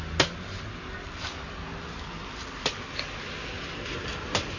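Three sharp knocks, about two seconds apart, over a low steady rumble.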